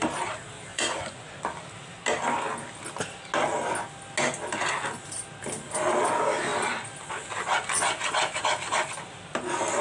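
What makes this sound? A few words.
stirring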